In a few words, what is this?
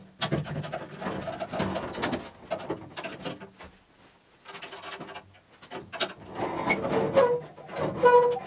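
hand winch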